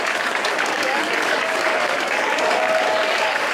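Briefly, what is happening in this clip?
Audience applauding, with scattered voices over it, slowly dying down.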